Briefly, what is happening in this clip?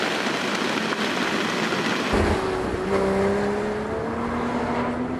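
2013 Porsche Boxster S's 3.4-litre flat-six running through a cone course, its pitch rising as it accelerates, with tyres squealing in the turns.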